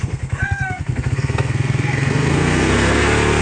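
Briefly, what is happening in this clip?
Small ATV engine running and speeding up, its pitch climbing.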